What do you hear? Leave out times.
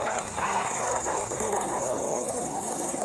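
Steady noise of a motorcycle on the move: engine and the rush of wind and road noise, with no single event standing out.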